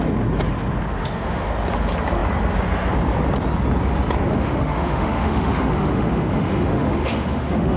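Steady low rumbling outdoor background noise, with a few faint short clicks.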